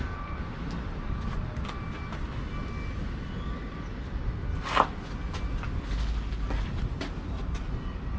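Low steady rumble of heavy machinery running, with faint whining tones that come and go and scattered light clicks; a sharper knock about halfway through.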